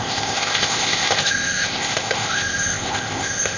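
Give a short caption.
Yi Gong BC1046 9-channel toy RC bulldozer running, with a steady whine throughout.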